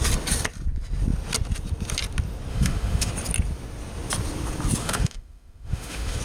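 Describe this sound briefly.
Hand work on plastic trim clips and a plastic cover panel at a BMW 530i's strut tower: a string of sharp clicks, scrapes and light rattles, broken by a few sudden short drop-outs.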